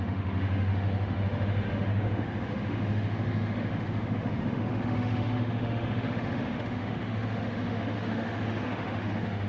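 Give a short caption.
A pair of Canadian Pacific diesel locomotives running under load as they pull freight cars through the yard.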